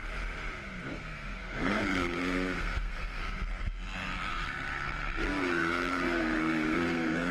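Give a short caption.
Motocross dirt bike engine heard close up from on the bike, ridden hard: the revs climb and fall over and over as the rider accelerates, shifts and backs off.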